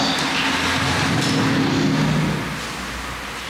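Soundtrack of a projected TV episode clip heard through room speakers: a low, steady rumble that fades about two and a half seconds in.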